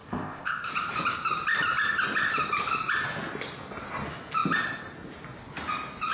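Squeaky dog toy being chewed by a dog, giving a run of short high squeaks that jump between a few pitches, then a few single squeaks later on.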